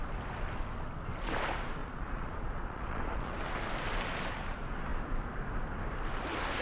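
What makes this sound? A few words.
waves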